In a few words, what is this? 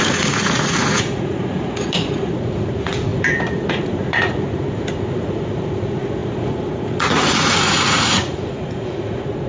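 arc welder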